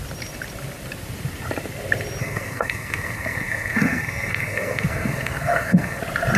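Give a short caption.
Muffled underwater sound from a submerged action camera.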